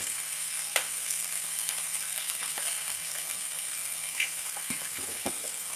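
Eggs and chicken pieces sizzling steadily in a hot four-cup nonstick egg pan, with a few sharp clicks, the loudest about half a second in and two close together near the end.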